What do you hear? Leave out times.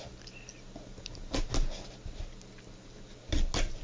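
Hands handling a dark cardboard or plastic card box and sleeve: scattered sharp clicks, taps and knocks with soft rubbing and sliding as it is turned over and opened to slide a card out. A faint steady low hum lies underneath.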